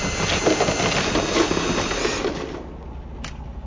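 DeWalt power drill boring into a concrete wall, a loud grinding rattle that drops away about two and a half seconds in.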